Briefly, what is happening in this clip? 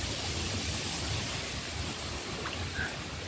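Wind buffeting the microphone, a gusty low rumble with a steady hiss, over open floodwater.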